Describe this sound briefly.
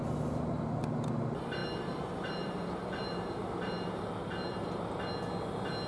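A train at a station, with a bell ringing in steady, evenly spaced strokes over the noise of the train.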